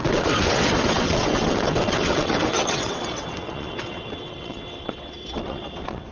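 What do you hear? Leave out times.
Automatic fire from a Patchett submachine gun.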